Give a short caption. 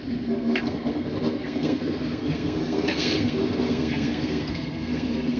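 Railway coaches of a measurement train rolling past close by: a steady rumble of steel wheels on the rails, with a constant hum and scattered clicks.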